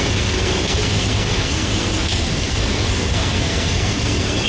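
Steady low rumble of road traffic, with a couple of faint short ticks about one and two seconds in.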